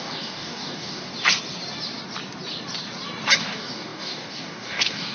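Outdoor street background with a low steady hum and birds chirping faintly, broken by three sharp clicks, the first about one and a half seconds in and the others about two and three and a half seconds after it.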